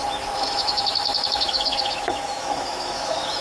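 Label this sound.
songbird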